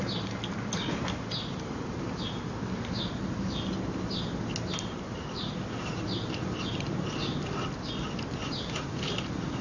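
A bird calling over and over in short falling chirps, about two a second, over a low steady hum. A few faint clicks come through as well.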